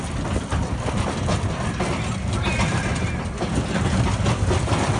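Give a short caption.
Mine-train roller coaster running on its track, a steady low rumble with wheel rattle and clatter.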